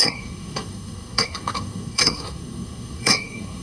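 Glass beaker clinking as the water in it is stirred: about five sharp clinks, each with a brief ring, the loudest three spread a second or so apart.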